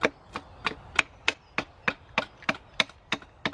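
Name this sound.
wood chopping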